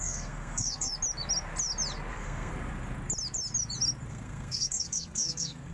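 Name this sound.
white-eye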